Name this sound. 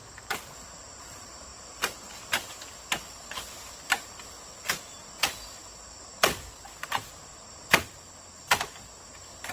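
knocking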